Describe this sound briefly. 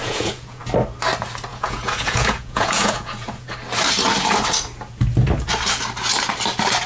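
Hands handling and opening a cardboard trading-card box, faint: scattered scrapes and taps of cardboard with tearing and crinkling of packaging, and a few sharper knocks.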